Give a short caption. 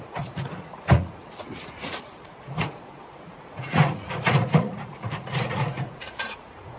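Sheet-metal camp wood stove being handled and set up, its chimney pipe fitted into the top: a string of sharp metallic knocks, clanks and rattles at irregular intervals.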